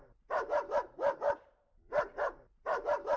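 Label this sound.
dog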